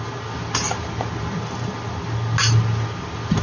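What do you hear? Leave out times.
A metal spoon clinking against stainless steel cookware while cooked dolma are lifted out.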